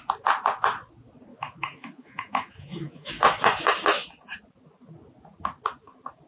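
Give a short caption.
Fingers tapping and clicking on the casing of an ADATA SD600Q external SSD while handling it.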